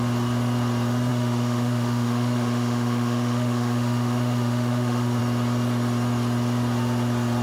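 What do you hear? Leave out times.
Riding mower engine running steadily at working speed.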